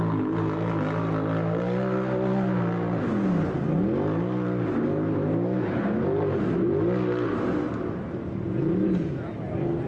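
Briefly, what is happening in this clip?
Race UTV engine revving hard on a steep hill climb, the throttle worked on and off so the pitch rises and falls again and again.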